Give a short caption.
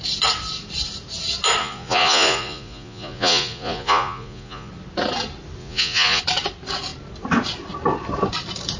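Thin aluminium strip and tube being handled and set up in a steel bench vise: scattered light metallic clinks and taps.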